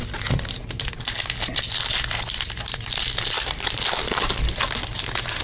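Wrapper of a Stadium Club baseball card pack crinkling as it is torn open by hand: a dense run of crackles, loudest a little past the middle.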